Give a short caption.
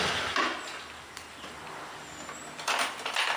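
Small motor scooter engine running as the scooter rolls up and stops.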